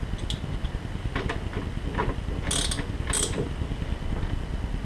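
Light metallic taps and clicks from the hands working a metal lathe's chuck, with two sharper clicks a little under a second apart near the middle.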